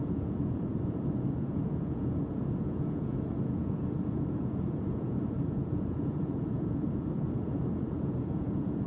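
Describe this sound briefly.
Steady low rushing noise of an airliner in cruise flight, heard inside the passenger cabin.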